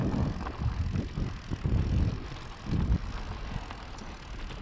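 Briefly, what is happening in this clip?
Electric mountain bike rolling over a loose, rocky scree trail: knobby tyres crunching over stones and the bike rattling in uneven bursts.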